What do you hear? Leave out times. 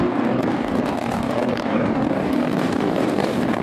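Atlas V rocket's RD-180 first-stage engine heard from the ground during ascent.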